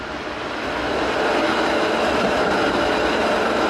Soundscapes > Urban
The sound comes from a tram moving along steel rails, produced mainly by wheel–rail contact, the electric drive, and braking systems. It is characterized by a low-frequency rolling rumble, and rhythmic rail noise with occasional high-pitched braking squeals as the tram passes. The recording was made outdoors near a tram line in Hervanta, Tampere, using recorder in iPhone 12 Pro Max. The purpose of the recording is to provide a clear example of a large electric vehicle pass-by for basic audio processing and movement-related sound analysis.